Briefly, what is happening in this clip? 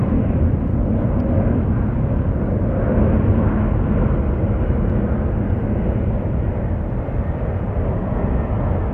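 Jet noise from an Airbus A350-1000's two Rolls-Royce Trent XWB engines as it touches down and rolls out on the runway.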